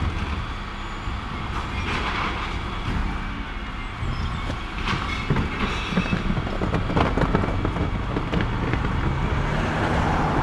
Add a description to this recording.
A different bin collection with better and more varied noises. The mics are about 3 metres from the truck as it passes by heading down the street.